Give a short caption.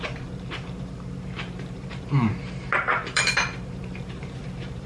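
Chopsticks clicking and scraping against a plate while eating: scattered light clinks.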